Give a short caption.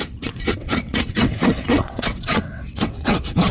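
Cleaver blade scraping scales off a whole fish on a wooden chopping block.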